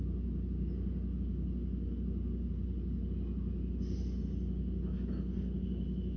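Steady low rumble of fire engines' diesel engines running in the street, with a short hiss about halfway through.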